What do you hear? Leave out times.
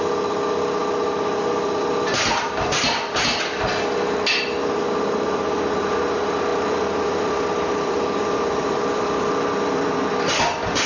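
MZ75 air power hammer delivering short groups of heavy blows onto a top tool on red-hot steel.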